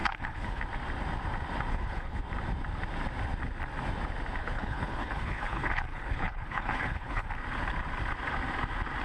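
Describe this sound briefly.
Steady wind and road rumble from a bicycle-mounted camera riding along a snowy city cycle lane, with a few sharp clicks or knocks now and then.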